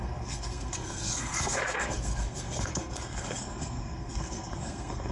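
A page of a paperback picture book being turned: a brief, faint paper rustle about one and a half seconds in, followed by a few light taps, over a low steady hum.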